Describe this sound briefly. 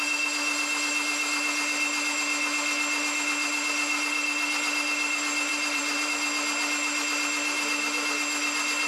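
Starter motor cranking a freshly assembled 2234cc air-cooled VW engine to build oil pressure for the first time: a steady, even whine that holds at one pitch.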